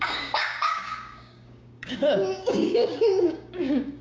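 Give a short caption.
A girl laughing hard in bursts.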